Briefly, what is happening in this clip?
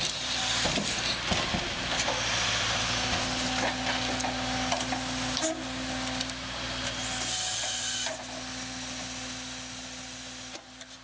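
Scania R580 V8 timber truck engine running steadily to drive its Epsilon Palfinger crane during log loading, with a few sharp knocks.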